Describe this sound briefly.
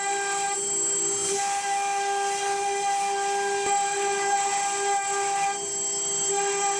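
Electric spindle of a 1325 stone CNC router engraving a pattern into a stone slab: a steady high whine with cutting noise, dipping briefly a few times.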